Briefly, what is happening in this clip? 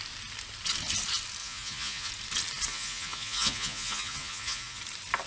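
Pasta and canned stewed meat sizzling and crackling as they fry in a frying pan.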